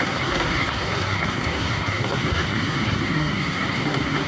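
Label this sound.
rain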